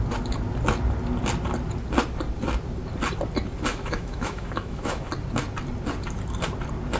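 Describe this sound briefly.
Close-miked crunching and chewing of crisp raw salad, red cabbage and lettuce, eaten by the spoonful.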